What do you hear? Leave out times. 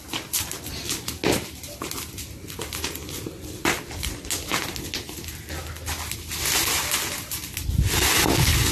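A small fire of dry leaves, weeds and corn stalks crackling in sharp, irregular pops, mixed with the rustle and crunch of dry debris raked onto the pile.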